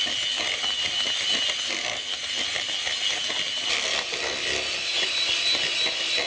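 Handheld electric mixer running steadily, its twin wire beaters churning through thick mascarpone and egg-yolk cream in a stainless steel bowl, a high motor whine over a fast rattle of the beaters. The whine steps slightly higher about four seconds in.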